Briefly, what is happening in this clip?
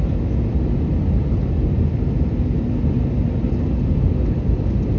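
Steady low noise of an airliner's jet engines and rushing air, heard inside the cabin from a window seat beside the wing-mounted engine during the descent to land.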